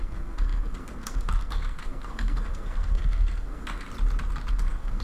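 Keys being typed on a computer keyboard: a few slow, irregular keystroke clicks over a low background hum.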